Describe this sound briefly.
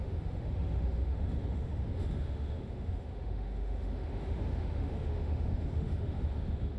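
Cabin noise of a MAN A95 double-decker diesel bus under way: a steady low drone of engine and road.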